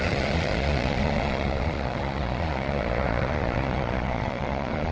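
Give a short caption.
Airbus A380-841's four Rolls-Royce Trent 970 engines on final approach as the airliner passes low overhead.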